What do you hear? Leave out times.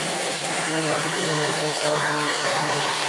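A pack of Bomber-class stock cars racing together on a short oval, several engines running hard at once, their pitches rising and falling as the cars pass and change throttle.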